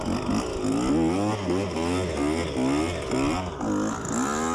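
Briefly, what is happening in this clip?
Enduro dirt bike engine heard from on board, revving up and falling back again and again as the bike accelerates, shifts and slows.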